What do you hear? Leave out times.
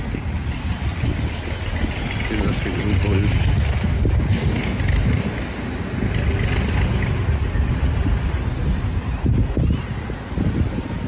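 Uneven low rumble of wind buffeting the microphone, with faint voices now and then.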